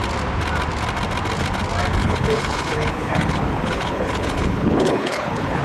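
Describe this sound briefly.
City street traffic noise with indistinct voices of people talking.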